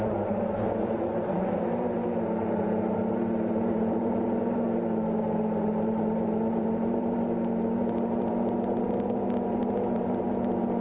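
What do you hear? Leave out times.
A DJI Phantom quadcopter's motors and propellers, heard through its own onboard camera: a steady buzzing hum with several overtones.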